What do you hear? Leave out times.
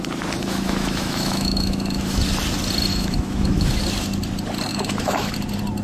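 Spinning reel cranked steadily.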